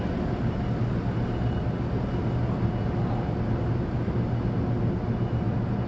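Steady, loud drone of heavy plant machinery, with a low hum and faint steady higher whines running evenly throughout.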